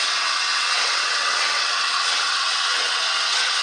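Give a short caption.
LNER Class A3 Pacific steam locomotive 60103 Flying Scotsman hissing steam, a loud, steady hiss.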